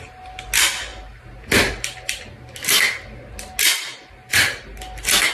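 Green-gas-powered Knightshade Lancer airsoft pistol firing single shots, about one a second, seven in all, each a sharp short report.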